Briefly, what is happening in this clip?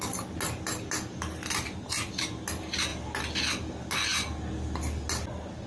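Metal spoon scraping and clinking against a ceramic bowl as thick melted dark chocolate is pushed out of it.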